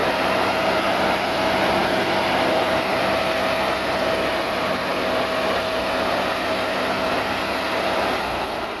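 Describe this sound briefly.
1957 Ford tractor's four-cylinder engine running steadily with a thin steady whine.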